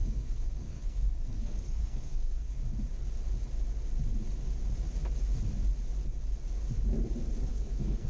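A vehicle driving along a road: a steady, loud low rumble of road noise, with wind buffeting the microphone.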